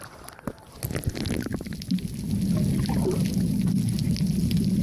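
Water splashing against the camera as it is dunked under the sea surface, then a steady muffled low rumble heard through the water.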